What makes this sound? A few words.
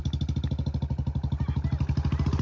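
motorcycle engine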